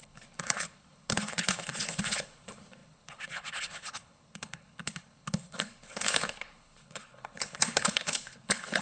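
Fingernails scratching the soft plastic wrapper of a pack of disinfectant wipes, in short runs of quick strokes with pauses between.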